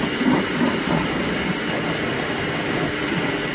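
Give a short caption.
Karcher K2 pressure washer running with a T150 rotary patio cleaner head pressed to a concrete slab: a steady hiss of high-pressure spray under the hood, over a faint steady whine.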